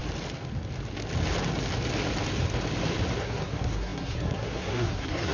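Torrential rain drumming on a car's roof and windshield, heard from inside the cabin, with a low rumble underneath; the downpour gets louder about one and a half seconds in.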